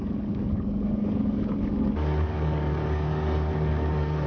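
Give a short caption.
Small Suzuki outboard motor on an inflatable dinghy running steadily under way.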